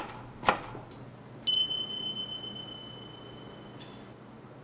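Two light clinks in the first second, then a single bright, bell-like ding under two seconds in that rings on and fades over about two seconds.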